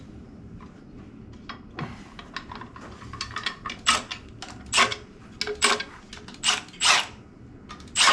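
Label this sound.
hand tools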